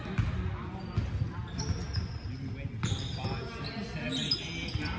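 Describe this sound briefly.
A basketball being dribbled and bouncing on a hardwood gym floor during a game, with players' voices calling out, echoing in a large hall.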